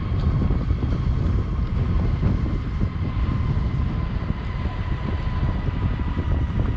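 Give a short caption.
Electric skateboard motor whining as the board rides.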